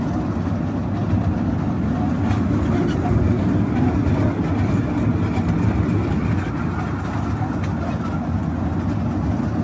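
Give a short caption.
Small fairground kiddie train running around its circular track: a steady rumble of the little cars on the rails, with crowd voices in the background.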